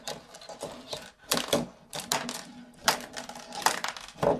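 A small puck-shaped LYNX Bluetooth speaker being handled on a desk: a string of irregular clicks and light knocks.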